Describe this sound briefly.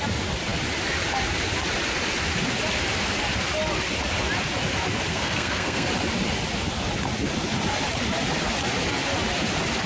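Busy beach ambience: a steady rush of small waves breaking at the shoreline, with voices of beachgoers talking around.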